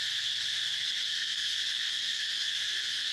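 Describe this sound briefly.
Steady chorus of insects: a continuous high buzzing drone that holds the same level and pitch without a break.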